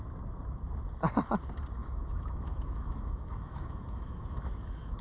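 Wind buffeting the microphone with low rumble and water against a kayak hull, while a fishing reel is wound with faint ticking; a brief vocal grunt about a second in.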